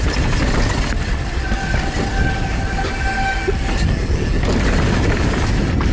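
Downhill mountain bike rolling fast over rock and dirt: continuous tyre rumble with the rattle and clatter of the chain, frame and suspension over rough ground, and wind buffeting the camera microphone.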